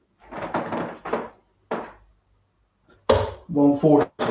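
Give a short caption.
Indistinct, unscripted speech in a small room, in short broken bursts with sudden onsets and a few knock-like sounds among them.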